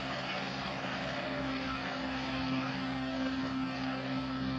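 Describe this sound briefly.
John Deere 3020's four-cylinder gas engine running steadily.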